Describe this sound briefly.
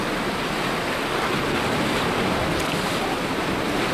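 Sea surf washing against shoreline rocks: a steady, even hiss of moving water.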